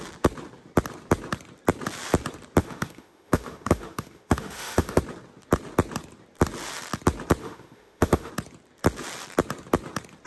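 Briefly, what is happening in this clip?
Grand finale of several 200-gram consumer firework cakes fused together, firing in a rapid barrage of launches and bursts.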